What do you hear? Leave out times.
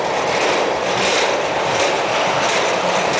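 Ethanol tank cars of a freight train rolling slowly past at close range.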